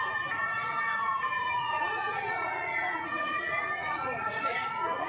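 Several police sirens wailing at once, their pitches sliding up and down and crossing each other, over a background of voices.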